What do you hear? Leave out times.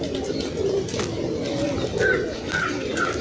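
Birds in the background.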